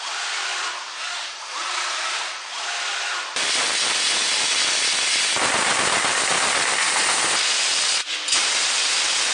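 Fiber laser cutting machine cutting metal: a hiss of gas from the cutting head with crackling from the cut. It swells and fades for the first few seconds, jumps louder about three and a half seconds in, and cuts off suddenly near the end.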